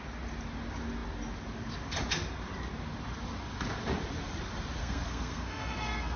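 Steady rumble of street traffic, with a couple of sharp metallic clanks from a metal street gate about one and a half seconds in and a brief high squeak near the end.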